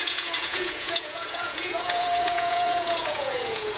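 Fish frying in hot oil in a metal wok, a steady sizzle full of small crackling pops. A held tone in the background slides lower in pitch about three seconds in.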